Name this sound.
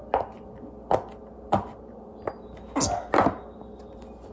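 pop-it toy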